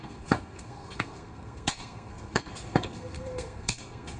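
Heavy butcher's cleaver chopping a goat leg on a wooden log chopping block: about eight sharp, separate blows, spaced roughly half a second to a second apart.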